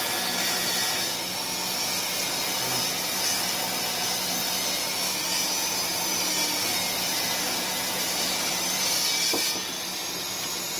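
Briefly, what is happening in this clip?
Ridgid table saw running steadily while ripping a wooden board along the fence.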